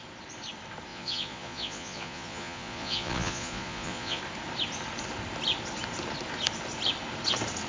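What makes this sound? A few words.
birds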